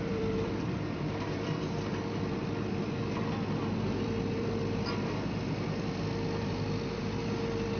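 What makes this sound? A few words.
engine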